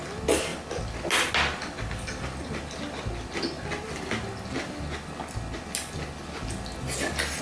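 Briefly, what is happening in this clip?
Close-miked mukbang eating sounds: jjajangmyeon noodles in black bean sauce being chewed and slurped, with utensils clicking against the plate.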